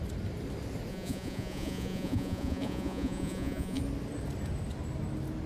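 Street traffic with a steady low rumble and a vehicle engine hum that comes up about one and a half seconds in and rises slowly in pitch.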